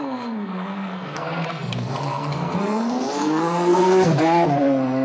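Rally car engine at high revs: the pitch falls as the car slides through a corner, then climbs steadily as it accelerates away, dipping briefly about four seconds in before rising again as the car passes close by.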